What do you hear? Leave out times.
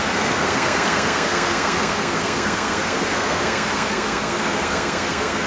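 Steady rushing noise of the ferry's churning propeller wash and wind on deck.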